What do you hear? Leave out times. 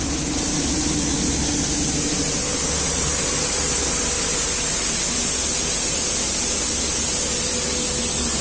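Black pepper cleaning machine running steadily.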